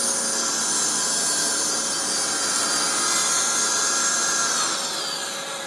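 Festool CSC SYS 50 cordless table saw running at full speed as its blade crosscuts a plywood board at a 45-degree miter. Its whine winds down in pitch about four and a half seconds in.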